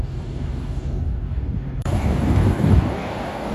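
Wind buffeting the microphone outdoors, a loud low rumble that swells and falls, with a sudden change to a brighter hiss about one and a half seconds in.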